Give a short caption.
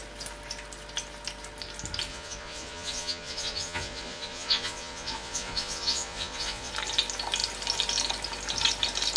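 Sliced raw onion rings dropped a few at a time into hot oil in a pot, sizzling and crackling.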